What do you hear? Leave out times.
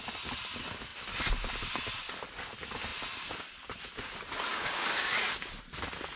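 Air hissing out through the one-way valve of a self-inflating foam sleeping pad as it is rolled up tight and pressed down, coming in surges with each push.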